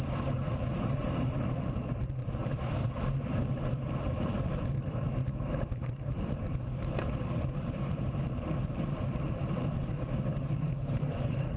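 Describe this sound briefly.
Steady, loud wind rumble on a bike-mounted action camera's microphone while riding at race speed, with road noise under it.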